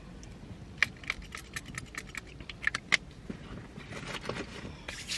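A run of light, irregular clicks and taps, then rustling handling noise of small objects being moved about.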